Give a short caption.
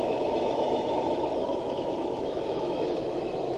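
Electric motors and gearboxes of two RC Land Rover Defender 110 crawler trucks whirring under throttle.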